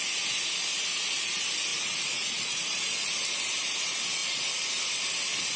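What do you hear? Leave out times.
Gas torch flame burning with a steady loud hiss while it heats a spinning glass tube on a glassworking lathe.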